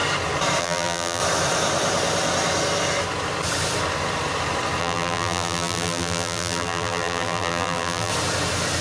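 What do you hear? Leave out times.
Stationary belt sander running under load as the edge of a laminated walnut-and-maple canoe paddle blade is pressed against the belt to shape its taper. It makes a steady grinding rush.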